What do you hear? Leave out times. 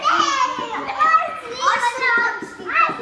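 Young children's high-pitched voices talking and calling out, with no words clear enough to make out.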